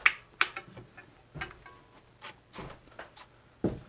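Spoke wrench clicking on a bicycle wheel's spoke nipples as they are turned to true the wheel: about five sharp, irregular clicks and ticks.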